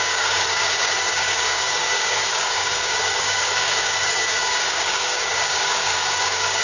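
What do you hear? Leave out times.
Electric motor spinning a small abrasive wheel held against a rust-pitted steel mortar part: a steady whine with the hiss of the wheel grinding the metal.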